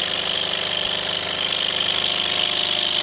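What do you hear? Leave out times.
Model twin-cylinder double-acting oscillating engine running fast on compressed air in reverse, a rapid clatter under a loud hiss of exhaust.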